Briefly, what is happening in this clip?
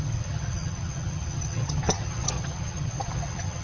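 Steady low rumble with a constant thin high-pitched whine over it, broken by three short sharp clicks.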